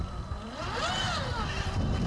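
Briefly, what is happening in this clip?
Electric motor and two-speed gearbox of an RC4WD Trail Finder 2 scale crawler whining, rising and falling in pitch with the throttle as the truck scrabbles and struggles up wet rocks.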